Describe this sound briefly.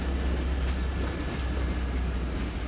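Alco S-6 diesel switcher moving at walking pace.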